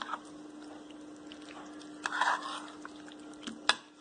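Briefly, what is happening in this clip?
Spoon stirring chicken pieces in a thick yogurt-and-spice marinade in a bowl.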